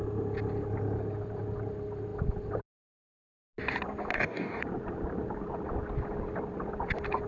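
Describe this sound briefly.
Minn Kota Endura C2 30 electric trolling motor running at full speed: a steady whine over water and hull noise, with scattered knocks.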